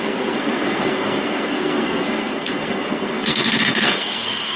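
K'nex robot arm's plastic gears and transmissions running with a steady rattle. A single sharp click comes a little past halfway, then a loud burst of rapid clicking, about fourteen a second, for half a second. This is where the third joint misbehaves as it tries to stop going down, a fault the builder puts down to its read head.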